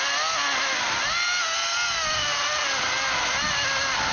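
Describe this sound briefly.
Einhell GE-LC 36/35 LI 36-volt cordless chainsaw running flat out and cutting through a dry, hard log about 26 cm thick: a steady, high electric-motor whine whose pitch wavers as the chain bites into the wood, with the rasp of the chain cutting.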